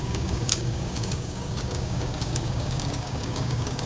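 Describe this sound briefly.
Aristo-Craft G-scale 0-4-0T model train running on brass track: a steady low motor and wheel rumble.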